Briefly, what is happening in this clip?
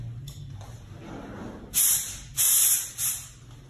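Compressed air hissing from a paint spray gun: three short trigger pulls.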